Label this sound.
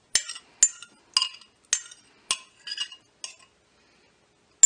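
spoon and cup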